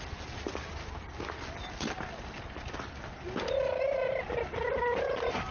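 Footsteps crunching at a walking pace on a stony dirt track, with two drawn-out high-pitched calls about three and a half seconds in, the loudest sound.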